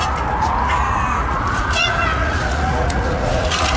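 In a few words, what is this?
tin can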